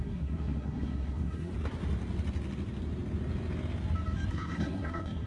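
Street traffic: a steady, loud rumble of vehicle engines, with a few short beeps near the end.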